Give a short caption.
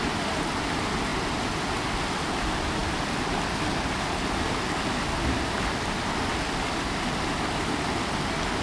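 Small waterfall pouring over rock into a pool: a steady rush of water.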